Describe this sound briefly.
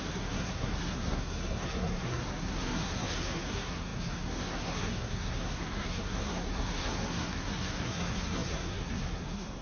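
Sea water rushing and splashing along the hull of a sailboat under way, with heavy wind buffeting on the microphone and a steady low hum underneath.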